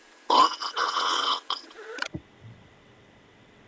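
A person burping loudly: one long, raspy burp lasting nearly two seconds, starting about half a second in.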